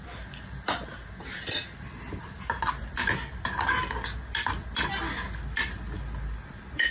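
Metal spoon stirring cauliflower and potato pieces in water in a pan, clinking and knocking against the pan about a dozen times, with the loudest knocks near the end.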